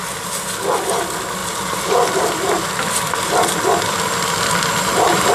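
Wooden spatulas scraping and pressing fried rice across a hot cast-iron griddle in short strokes at irregular intervals, over a steady low hum from the gas burner beneath it.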